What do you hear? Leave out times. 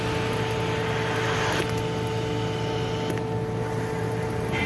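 Creative Manufacturing die-cut sheet feeder running: a steady machine hum with hissing bursts of air from its pneumatic suction-cup pickers.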